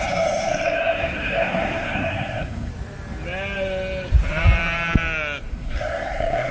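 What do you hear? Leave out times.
Sheep bleating: about four long, wavering bleats one after another.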